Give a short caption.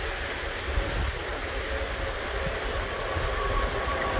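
Steady rush and low rumble of wind on the microphone and water draining out of a lock chamber as the boat is lowered.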